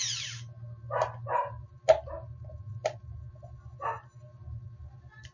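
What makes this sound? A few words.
electric drill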